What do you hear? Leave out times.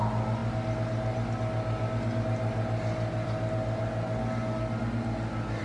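A small motor running steadily.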